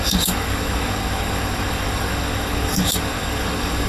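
Two computer mouse clicks, one just after the start and one about three seconds in. Each is a quick pair of ticks as the button is pressed and released. Near silence in between.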